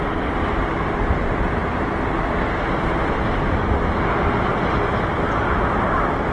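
Steady outdoor background noise: a low rumble and hiss with a faint hum, with no single event standing out.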